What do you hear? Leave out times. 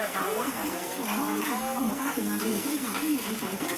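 Food sizzling in a hot pan while a metal spatula stirs and scrapes it, with many quick clicks and scrapes. Low, wavering pitched sounds run underneath throughout.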